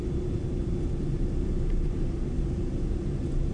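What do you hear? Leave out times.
Jet airliner cabin noise while the aircraft rolls on the ground.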